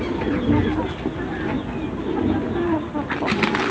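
A flock of young Light Brahma chickens clucking softly, many short low calls overlapping. A brief rustling noise comes about three seconds in.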